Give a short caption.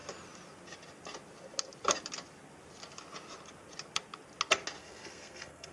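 Irregular small clicks and taps of hands working wire connectors, wiring and sheet-metal parts during the replacement of an inverter circuit board.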